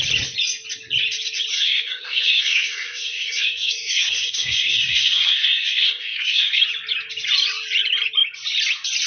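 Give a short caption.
A flock of budgerigars chattering and chirping continuously, a dense, high-pitched mix of many birds calling at once.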